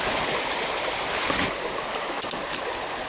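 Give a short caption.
Small creek running steadily.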